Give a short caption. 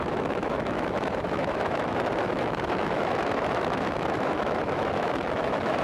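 Steady rushing wind noise on a camera mounted on the outside of a moving BMW Z3 roadster, mixed with the car's driving noise.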